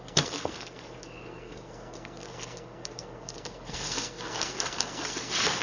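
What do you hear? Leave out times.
Wrapping paper tearing and crinkling while a large cardboard box is cut and pulled open by hand. The rustling comes in irregular swells, with occasional sharp knocks against the cardboard.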